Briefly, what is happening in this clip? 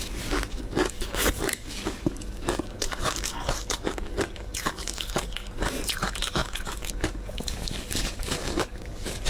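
Crunching and chewing of packed shaved ice coated in matcha powder, heard close on a clip-on microphone: a dense, irregular run of crisp crunches with no pause.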